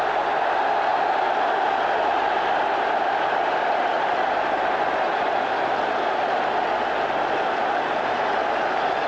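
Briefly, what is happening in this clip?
Stadium crowd cheering a goal, a steady, even roar.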